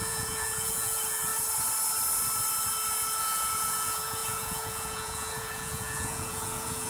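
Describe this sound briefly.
A Harbor Freight router, serving as a CNC spindle, runs at a steady whine over a rough grinding noise as its bit carves foam.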